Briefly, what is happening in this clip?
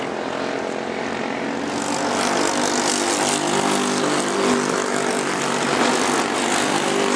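Racing kart engines running at speed around the track, their buzzing note swelling and fading as karts go by.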